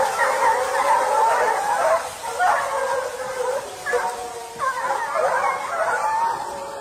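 A pack of hunting hounds baying and howling together, many dog voices overlapping, as the pack works through the woods. It cuts off suddenly at the end.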